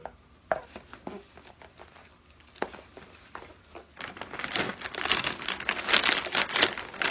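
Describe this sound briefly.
Plastic packaging crinkling as it is handled.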